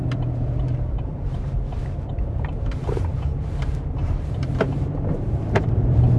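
Chevy Colorado pickup driving while towing a travel trailer, heard from inside the cab: a steady engine and road drone that grows louder near the end as the truck speeds up. A few scattered light clicks or rattles sound over it.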